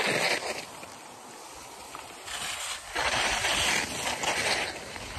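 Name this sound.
skis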